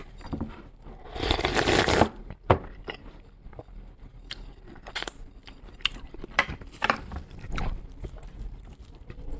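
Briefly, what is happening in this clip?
Close-miked eating of instant noodles and canned mackerel: chewing and mouth noises, with a metal fork scraping and clicking on a ceramic plate.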